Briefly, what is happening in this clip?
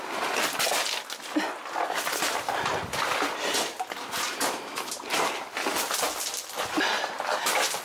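Quick, uneven footsteps crunching and scuffing on a gravelly rock floor, with scrapes close by as the walker squeezes through a narrow, low rock passage in a crouch.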